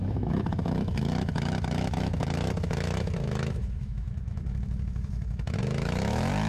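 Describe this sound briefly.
Quad bike engine running hard on a muddy off-road trail.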